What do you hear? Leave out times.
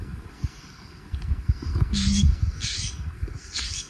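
A songbird singing short, quick phrases of high, downward-slurred notes.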